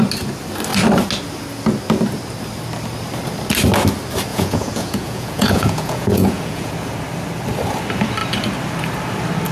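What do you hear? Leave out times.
Pliers and a flat metal tool working a stainless steel tie tight around exhaust wrap on an EGR valve tube: scattered sharp metal clicks and clacks.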